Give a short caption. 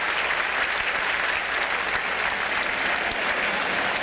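Stadium crowd applauding steadily.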